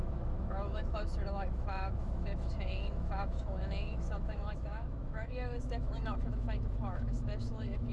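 A woman's voice talking over the steady low rumble of a vehicle on the road, heard from inside the cabin.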